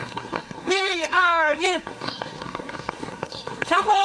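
A squad of men jogging in step, their footfalls a steady patter, with three short shouted drill calls about a second in.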